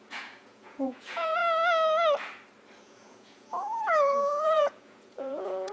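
Chihuahua howling: three drawn-out howls with a wavering, warbling pitch, the last one rising at the end.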